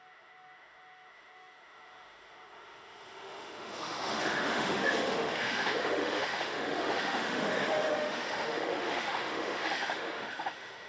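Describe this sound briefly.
A double-deck electric passenger train passes at speed over a level crossing.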